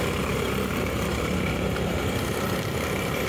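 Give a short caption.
A steady engine drone with a low hum, unchanging throughout, with a couple of faint clicks over it.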